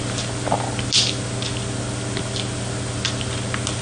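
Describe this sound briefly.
Small craft embellishments handled and pressed onto a cardstock face.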